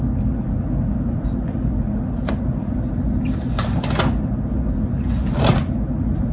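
A few faint, scattered clicks from work at a computer desk, over a steady low hum: one about two and a half seconds in, a short cluster near the middle and a pair near the end.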